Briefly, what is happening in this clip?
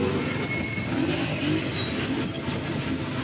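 Steady engine and road rumble from a moving vehicle, heard from its open passenger seat, with a couple of short sharp clicks.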